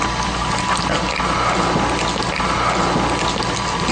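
A mother cat eating the placenta after giving birth: faint scattered clicks of chewing and licking over a low steady hiss.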